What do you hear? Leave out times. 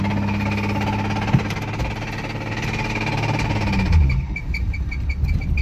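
Toyota 1JZ straight-six engine running under load while driving, heard from inside the cabin, its note rising and falling several times with the revs. It knocks, which the owner takes for a very serious rod knock.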